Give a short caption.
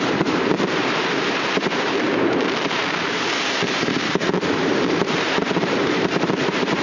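Firework cakes (multi-shot batteries) firing in rapid succession: a loud, dense, unbroken crackle of launches and bursts that goes on without a pause.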